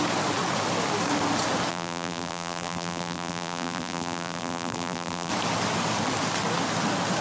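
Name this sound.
ambience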